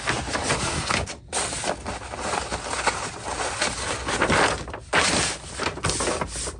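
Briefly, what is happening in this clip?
Sheets of pattern tracing paper rustling and crinkling as they are unrolled and smoothed flat by hand on a table.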